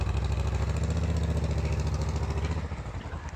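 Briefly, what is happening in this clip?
V-twin cruiser motorcycle engine running with an even, pulsing beat.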